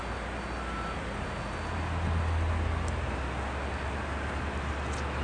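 Boeing 767-300ER's twin jet engines at takeoff power during the takeoff roll: a steady low rumble with a hiss above it, swelling a little about one and a half to two and a half seconds in.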